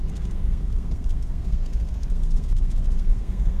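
Rapid, light tapping of a foam sponge dabbing fabric paint onto a poly stamping plate, over a steady low hum.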